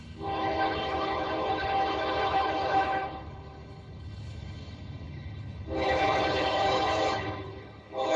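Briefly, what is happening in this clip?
Locomotive air horn with several chimes sounding a run of blasts that ends long, long, short, long, the grade-crossing signal.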